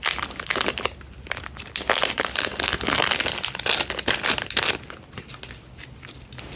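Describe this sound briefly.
Plastic piping bags crinkling and glossy slime crackling as hands squeeze and pull the slime out of the bags.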